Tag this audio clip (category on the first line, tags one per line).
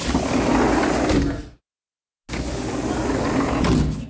Sound effects > Objects / House appliances
open
patio
slide
door
foley
Phone-recording
sliding
close